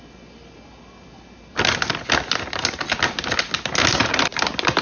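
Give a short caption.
A plastic packet of Korean pancake mix crinkling and crackling as it is handled, opened and tipped to pour powder onto a plate.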